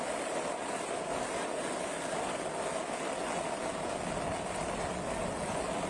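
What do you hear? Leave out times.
Steady, loud rushing of fast-flowing muddy floodwater.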